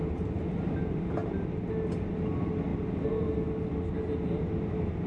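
Cabin noise of an Airbus A340-600 taxiing after landing: the Rolls-Royce Trent 500 engines at idle and the wheels on the taxiway make a steady rumble with a steady hum on top.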